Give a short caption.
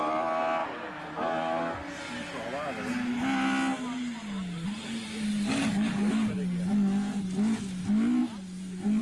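Classic rally car engines revving hard, the pitch climbing and dropping repeatedly as the cars accelerate, lift and change gear through the bends of the stage.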